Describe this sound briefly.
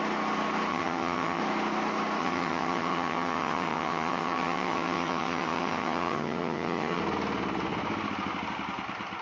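Westinghouse WGen7500DF generator's single-cylinder engine started by its remote key fob.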